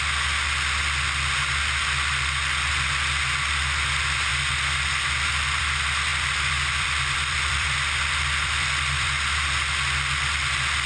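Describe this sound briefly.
Steady rush of airflow over the camera, with the low, even drone of a Pipistrel Virus ultralight's engine and propeller in cruise flight underneath. The sound does not change.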